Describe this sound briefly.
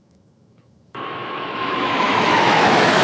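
A formation of four military jets passing low overhead.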